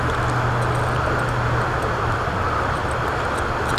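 Steady rush of flowing river water, with a low hum that stops about one and a half seconds in and a few faint clicks near the end.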